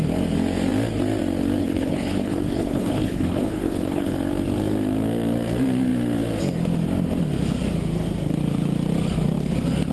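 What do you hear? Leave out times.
Off-road dirt bike engine running hard, its pitch rising and falling again and again as the rider works the throttle and shifts along a rough trail.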